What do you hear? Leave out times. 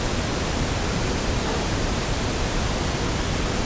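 Steady, even hiss of background noise with no distinct events, typical of a recording's microphone or room noise.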